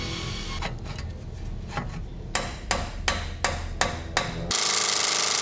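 Hammer blows on metal, about seven sharp strikes in quick succession, then from about two thirds of the way in a loud steady power-tool rattle, while trying to break a stuck wheel lock loose.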